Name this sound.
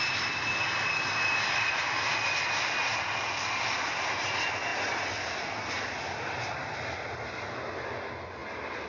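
jet engine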